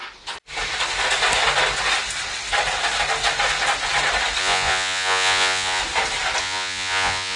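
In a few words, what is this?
rain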